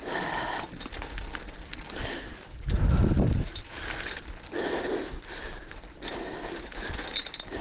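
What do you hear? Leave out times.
Wheels and frame of a wheeled dog-sled rig rattling over a gravel trail as a dog pulls it along.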